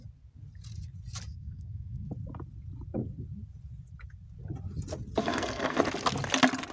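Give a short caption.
Water lapping against a small wooden fishing boat while a longline is hauled in by hand.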